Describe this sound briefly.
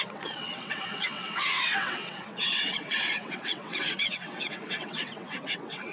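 A flock of sparrows chirping.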